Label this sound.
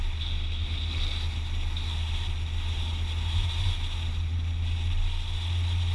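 car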